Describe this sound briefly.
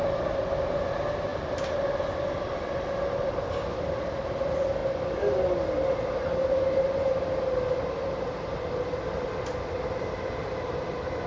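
Heard from inside the car, a Kaohsiung MRT Red Line metro train runs over a steady wheel-and-track rumble. Its electric traction drive whines on one tone that slowly drops in pitch, a sign that the train is easing its speed.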